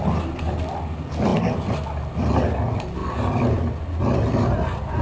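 Dogs growling in rough, repeated bursts while pulling against each other in a game of tug-of-war.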